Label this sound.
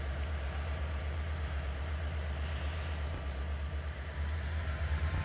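diesel locomotive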